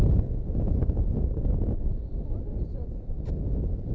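Strong wind buffeting the microphone at an exposed height: a loud, low rumble that rises and falls unevenly.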